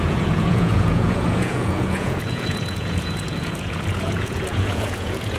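Hot oil sizzling in a large iron wok as lumps of mixture are deep-fried, with fine crackles and spatters from about a second in, and the metal skimmer stirring through the oil.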